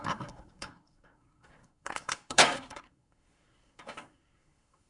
Sound effects > Other mechanisms, engines, machines
A manual lever-operated can crusher with associated sounds. Recorded with a TASCAM DR-05X.